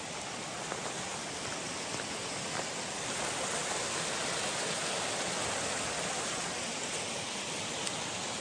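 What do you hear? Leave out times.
Steady rushing of running water from a mountain waterfall.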